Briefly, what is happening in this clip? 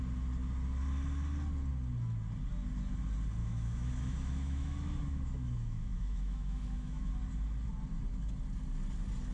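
Truck engine running on the road.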